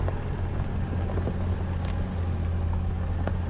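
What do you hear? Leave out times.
A four-wheel drive's engine running steadily as it drives a dirt track, with tyre and gravel noise, picked up by a camera mounted on the outside of the vehicle.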